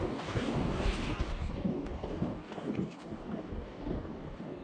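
Water sloshing and splashing close to the microphone, loudest in the first couple of seconds, with rumbling handling noise as the camera is moved low over the flooded timber.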